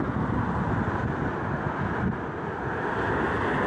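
Two-car Tatra T3SU tram train running along the track, with wind buffeting the microphone. A single sharp click comes a little over two seconds in, and the running noise swells near the end.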